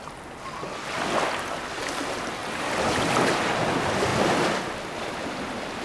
Soundscapes > Nature
Sea. Seagulls. Light surf.
sea, seagull, waves